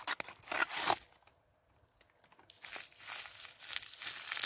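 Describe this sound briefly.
Cardboard blind box being opened and a clear plastic packaging bag torn and crinkled by hand.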